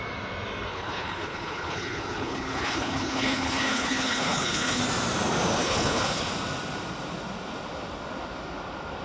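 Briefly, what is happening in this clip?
Twin-engine jet airliner on final approach flying low overhead.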